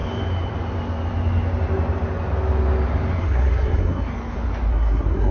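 NJ Transit Atlantic City Line train departing: a steady low rumble with a faint whine slowly falling in pitch.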